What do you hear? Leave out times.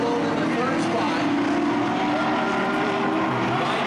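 Pro Stock stock-car engines running at racing speed as two cars run close together around the oval. Their pitch wavers up and down as they go through the turns and down the straights.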